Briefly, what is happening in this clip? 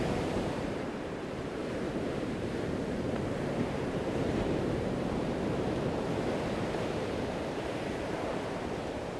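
Ocean surf breaking on a sandy beach and washing up the shore.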